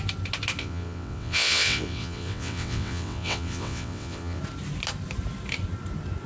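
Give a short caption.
Handling noise from a phone held in the hand.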